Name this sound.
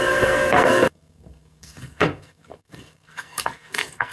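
wooden boards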